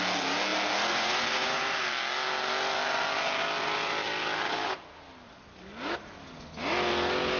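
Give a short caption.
Drag-racing sedans running at full throttle down the strip. The engine pitch climbs and falls back several times as the drivers shift gears. The sound cuts off abruptly a few times between runs.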